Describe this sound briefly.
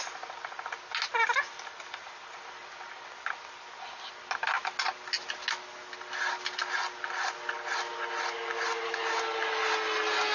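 Knife being sharpened on an Edge Pro Apex jig: a few sharp clicks and knocks, some with a short metallic ring, as the stone arm and blade are handled.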